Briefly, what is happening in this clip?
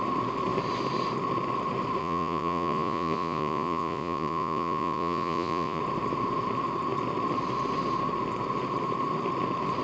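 Water heating in a glass beaker, a steady simmering hiss with a few faint bubbling pops, under a constant high-pitched hum.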